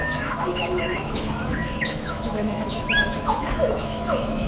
Soundscapes > Indoors
Birds and Human Voices - Biennale Exhibition Venice 2025
A mix of birds singing and experimental sounds which are drone-like, metallic and low frequency Sound recorded while visiting Biennale Exhibition in Venice in 2025 Audio Recorder: Zoom H1essential